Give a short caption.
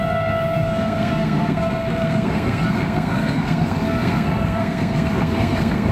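An Indian Railways electric locomotive sounds a long horn as it approaches and passes.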